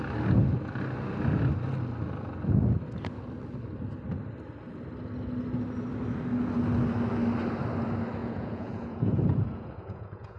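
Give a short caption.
Motorcycles running along a highway at low speed, the Bajaj Pulsar NS200's single-cylinder engine under the rider with wind and road noise, rising briefly louder a few times as the throttle or passing traffic swells.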